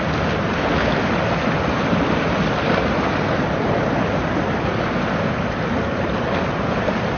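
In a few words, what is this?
wind and waves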